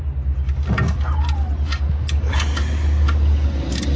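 Sharp metal clicks and taps of a 17 mm wrench on the steel oil drain plug as it is being tightened back into the oil pan, about half a dozen spread over the few seconds. A steady low hum runs underneath.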